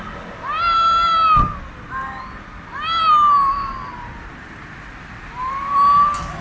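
Domestic cat caterwauling: about four long, drawn-out yowls a second or two apart, each rising and then falling in pitch. It is the courting call of a cat in the mating season.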